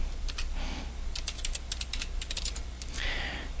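Computer keyboard being typed on: a couple of faint keystrokes, then a quick run of about a dozen more as a word is typed out.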